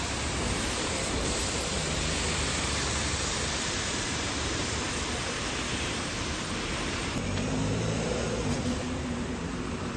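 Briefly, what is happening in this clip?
Road traffic: London buses and cars passing on a busy street, with engine running and tyre noise throughout.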